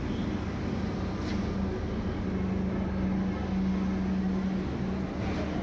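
Heavy construction machinery engine running steadily: a continuous drone with a low rumble and a humming tone that drops out briefly now and then.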